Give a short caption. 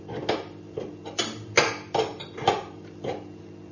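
Steel spanner clicking and clinking on the nut of a threaded-bar jig as it is turned in short strokes and refitted, about a dozen irregular metallic knocks. The nut is being undone to let off the pressure of the piston spring on a lever espresso machine. A steady low hum runs underneath.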